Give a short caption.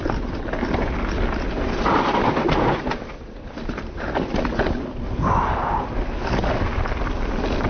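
Mountain bike descending a rough trail: a continuous rattle and clatter of tyres and bike over rocks and dirt.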